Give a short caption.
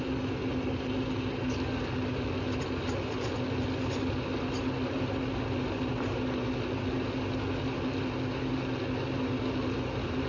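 Electric countertop blender running steadily with a constant motor hum.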